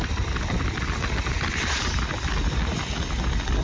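Strong wind buffeting the microphone as a loud, unsteady low rumble, with a dense patter of small ticks over it.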